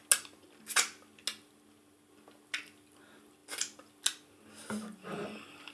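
Wet mouth smacks and clicks while chewing maize fufu with ogbono soup: about seven sharp clicks spaced irregularly, with a short low voiced hum about five seconds in.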